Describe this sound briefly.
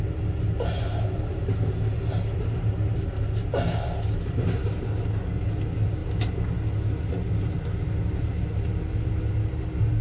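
Heavy-equipment diesel engine running steadily with a low rumble, with a few light clicks of metal fittings being handled.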